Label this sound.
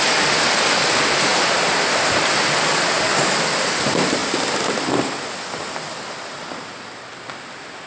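background noise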